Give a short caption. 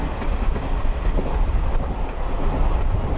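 Diesel-electric multiple unit (DEMU) passenger train running, heard from on board.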